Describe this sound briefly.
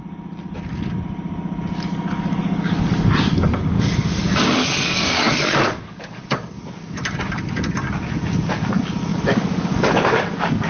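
Power drill-driver driving self-drilling screws into a bus's sheet-metal panel through an extension bit.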